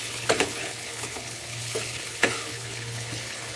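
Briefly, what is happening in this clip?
Marinated chicken pieces sizzling in hot oil in a non-stick frying pan while a metal spoon scrapes and knocks against the pan, turning over pieces whose first side has browned. There are a few sharp clicks.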